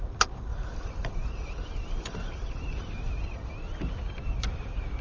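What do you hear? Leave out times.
Low wind and water rumble on a kayak at sea.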